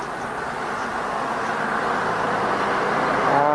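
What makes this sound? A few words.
vehicle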